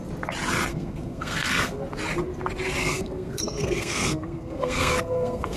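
Wet ground spice paste being scraped off a stone grinding slab (sil), with repeated rasping strokes about once a second as the paste is gathered.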